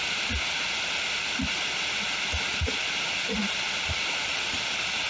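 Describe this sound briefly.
Steady microphone hiss with about ten soft, short low thumps at irregular intervals.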